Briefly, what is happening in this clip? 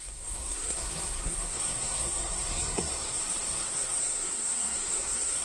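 Honeybees buzzing around an opened hive, with a thin, steady high-pitched insect drone behind them.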